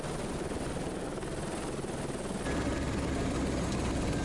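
Helicopter turbine and rotor running steadily, heard close up from on board. About two and a half seconds in the sound shifts to a slightly louder, heavier-bottomed version as the view moves into the cockpit.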